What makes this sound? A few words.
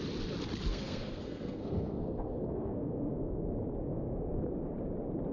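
river rapids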